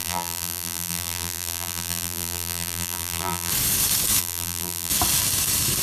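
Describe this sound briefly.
Tenderstem broccoli, baby carrots and new potatoes sizzling in a little oil on a hot ridged griddle pan. A dozen or so light clicks are scattered through it as the vegetables are moved around the pan.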